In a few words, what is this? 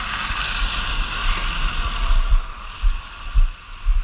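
bus tyres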